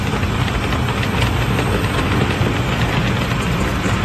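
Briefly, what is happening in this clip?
On30 model steam train with log cars running along the layout track.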